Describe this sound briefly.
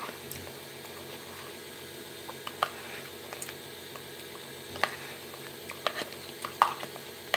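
Phone handling noise.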